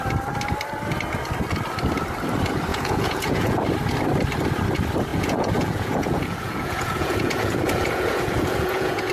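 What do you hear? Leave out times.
Front brushless hub motor of a converted electric mountain bike whining under throttle, over tyre and wind noise on a tarmac path.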